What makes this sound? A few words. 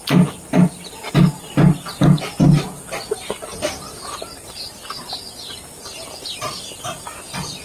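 chewing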